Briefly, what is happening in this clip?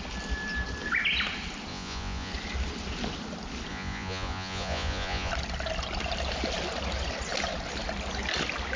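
Water flowing and trickling along a narrow concrete irrigation ditch.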